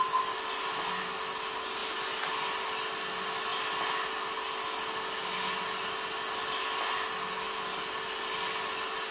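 Crickets chirring in a steady, high-pitched trill, heard through a television's speaker, with a faint steady hum underneath.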